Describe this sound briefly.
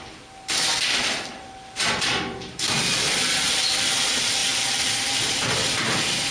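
Cordless drill-driver running in a few short bursts.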